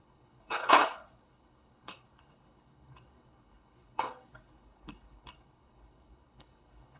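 Ice cubes set by hand into a glass bowl of fruit and soda, clinking against the glass: a louder clink about a second in, then several light ticks and clinks.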